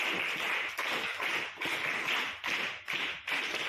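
A group clapping in unison, about two beats a second, each beat a short burst of many hands.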